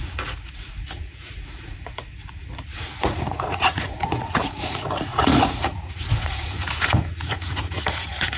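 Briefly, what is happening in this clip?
Paper banknotes and envelopes being handled: bills pulled out, rustled and flicked through as they are counted. The rustling comes in irregular bursts with a few sharper snaps.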